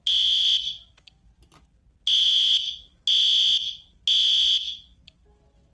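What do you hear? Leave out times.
Smoke alarm sounding the three-beep evacuation pattern.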